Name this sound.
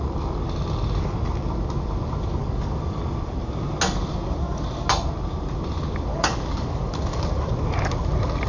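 cracks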